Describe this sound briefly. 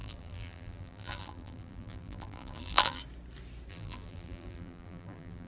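Scattered light clicks and taps of plastic cups and a small bowl being handled on a stone countertop while thick chamoy sauce is poured into the cups, over a low steady hum.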